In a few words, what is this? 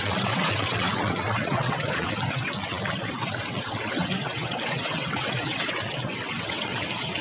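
running water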